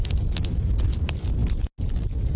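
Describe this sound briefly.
Wood fire crackling in a fireplace: a dense run of sharp crackles and pops over a steady low rumble.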